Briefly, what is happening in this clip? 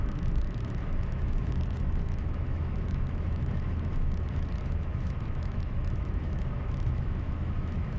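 Steady motor-vehicle noise: a constant low rumble with road noise over it.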